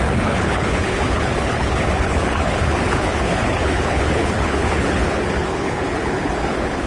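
Mountain stream rushing over boulders and stones, a steady, even rush of water. Two faint short ticks sound close together about two and a half seconds in.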